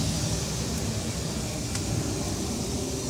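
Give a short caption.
Wet-and-dry vacuum cleaner motor running steadily with a constant whine, its hose blowing air into the base of a wood fire in a chiminea. A low rushing roar of the air-fed flames runs under it, with faint crackles.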